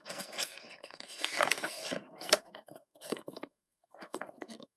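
Pages of a paperback picture book being turned and handled: irregular paper rustling and crinkling with a few sharp clicks, the loudest about two and a half seconds in.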